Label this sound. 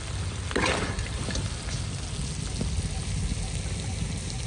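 wok and ladle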